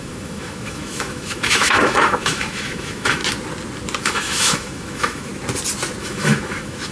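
A glossy paper brochure being unfolded and handled, with papery rustles and crackles. The loudest comes about one and a half seconds in, and lighter ones are scattered after it.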